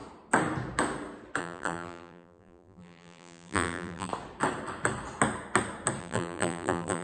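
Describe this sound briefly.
Table tennis balls clicking sharply off the racket and the table, many in a row, with runs of quickening bounces as balls settle on the table.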